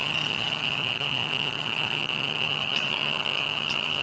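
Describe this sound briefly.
A dense, steady chorus of frogs calling at one high pitch.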